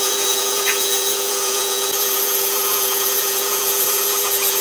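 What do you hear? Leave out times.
Bandsaw running with a steady hum while its blade cuts curves in a pine board, the hiss of the cut carrying over the motor.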